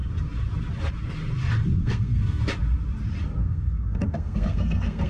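Low rumbling handling noise from a handheld camera being moved around, with a few soft knocks and rubs, the sharpest about four seconds in.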